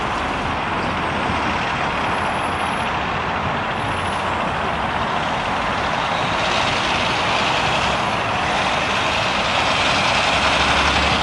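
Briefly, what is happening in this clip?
Peterbilt 389 semi-truck hauling a heavy excavator on a lowboy trailer approaching.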